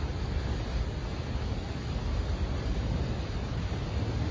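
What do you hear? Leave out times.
Snow avalanche of snow and ice pouring past, a loud, steady rushing noise with heavy low rumble and wind buffeting the microphone.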